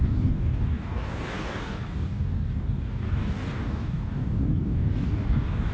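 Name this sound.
rushing noise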